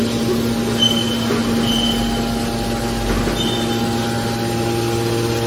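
Hydraulic metal baler's power unit, its electric motor and hydraulic pump, running with a steady hum.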